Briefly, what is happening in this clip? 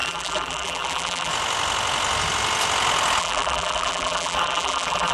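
Tractor-mounted pneumatic post-driving rig running: engine and air compressor with a steady mechanical knocking.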